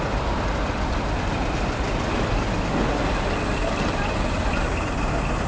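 Steady engine noise from a heavy lorry running close by, under an even hiss, with a brief click right at the start.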